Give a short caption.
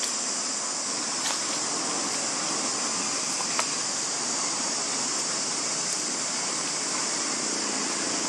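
Insects droning steadily in a high, even chorus.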